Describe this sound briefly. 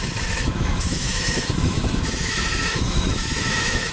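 Belt-driven wood lathe running while a hand-held turning chisel cuts and scrapes the spinning wooden pot blank. The scraping comes in uneven spells over the steady machine rumble.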